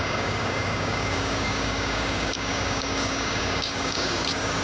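Steady hum and rush of an R68 subway car's ventilation and onboard equipment while it stands in a station, with a low tone coming in about a second in and a few light clicks in the second half.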